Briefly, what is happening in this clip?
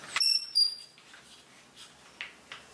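Metal tool parts clinking and clicking as a headset press is fitted and turned on a bicycle frame's head tube. The clicks come in clusters of quick taps.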